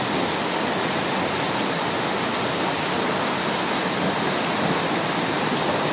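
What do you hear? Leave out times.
Loud, steady rush of heavy rain and fast floodwater pouring down a street.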